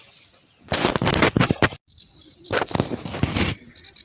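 Close rustling and scratching with short crackles, in two bursts of about a second each, about a second in and again near the three-second mark: handling noise as the camera is moved over the bank grass.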